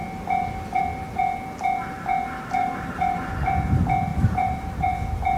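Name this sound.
crossing bell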